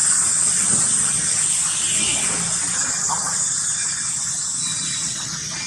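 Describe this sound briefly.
Steady high-pitched insect chorus, with a couple of faint clicks.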